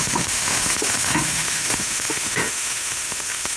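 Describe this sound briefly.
Garlic frying in hot oil in an aluminium pot, stirred with a wooden spatula.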